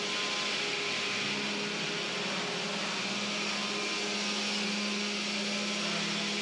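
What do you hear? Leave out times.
Milking parlour machinery running: a loud, steady mechanical hum with a low drone throughout.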